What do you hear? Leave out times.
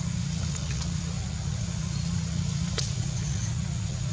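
A steady low motor hum, with a few sharp clicks.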